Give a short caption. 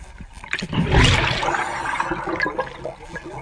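Underwater scuba breathing.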